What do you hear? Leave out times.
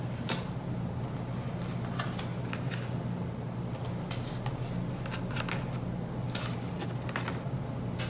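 Tarot cards being dealt off the deck and laid down one at a time on a cloth-covered table: faint, scattered slides and soft taps.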